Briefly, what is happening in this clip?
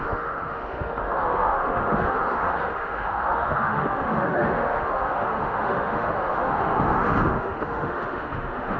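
Whitewater rapids rushing and splashing around a slalom kayak, heard close from a camera on the boat, with wind buffeting the microphone.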